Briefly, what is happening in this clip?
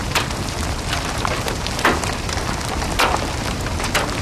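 Rain and scattered hailstones pelting the camera, sharp irregular taps over a steady rushing noise.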